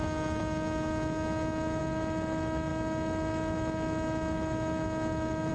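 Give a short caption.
RC airplane's motor and propeller running steadily, heard from the onboard camera.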